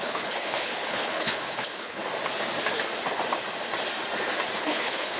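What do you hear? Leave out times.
CSX Tropicana juice train's refrigerated boxcars rolling past close by: steady wheel rumble and clatter over the rail joints, with brief high wheel squeals a few times.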